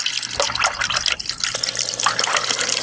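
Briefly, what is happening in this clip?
Liquid running and dripping: a dense, crackly trickle full of small splashes and drips, with a faint steady low hum beneath, dipping briefly a few times.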